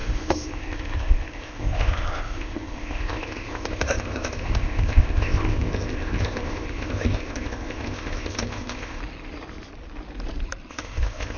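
Mountain bike riding fast down a rocky dirt singletrack: wind buffeting the microphone and tyres rumbling over dirt, with the bike rattling and knocking sharply over rocks.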